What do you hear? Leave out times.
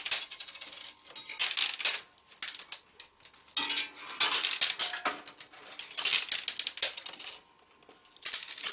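Jungle Jive coin pusher arcade machine running.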